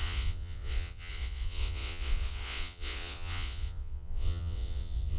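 Playground gravel crunching and scraping as it is dug through and sifted, the search for a coin target the metal detector has just signalled.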